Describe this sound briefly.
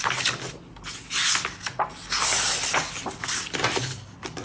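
Paper pages and sticker sheets of a softcover colouring book being handled and turned, making a string of short rustles and swishes.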